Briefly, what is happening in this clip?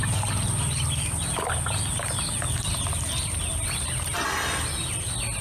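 A group of ducklings peeping while swimming and dabbling in a plastic basin of water, with a few sharp splashes or knocks.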